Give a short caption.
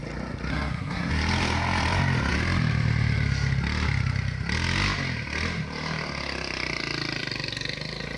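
Kawasaki Mojave 250 sport ATV's single-cylinder four-stroke engine revving up and down as it is ridden, growing louder as it comes closer.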